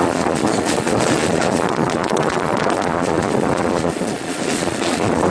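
Running noise of a moving passenger train heard from its own coach: wheels rolling and rattling on the rails with irregular clicks, and wind rushing over the microphone. It eases slightly about four seconds in.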